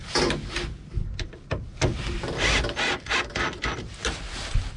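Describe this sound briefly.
Handling noise while fastening a diesel heater's air intake hose.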